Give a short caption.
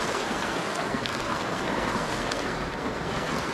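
The Big Thompson River running steadily over a shallow, rocky riffle: a continuous rush of flowing water.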